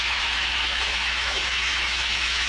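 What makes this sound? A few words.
frying pan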